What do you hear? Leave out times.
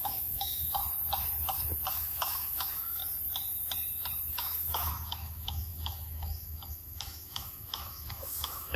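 Irregular light clicks and taps.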